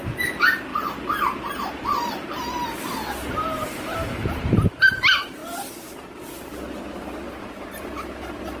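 Golden retriever puppy whimpering in a run of short, high, falling cries, then giving two louder sharp yelps about four and a half seconds in, over a low thump.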